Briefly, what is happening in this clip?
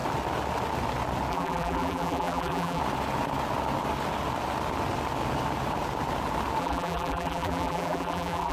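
Heavy rain falling steadily, with scattered sharp ticks of single drops standing out.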